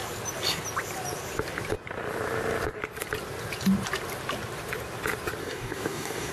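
Small splashes and lapping of pool water around a paddling puppy and a wading person: scattered sharp plips and clicks, with two louder ones about one and a half and two and a half seconds in.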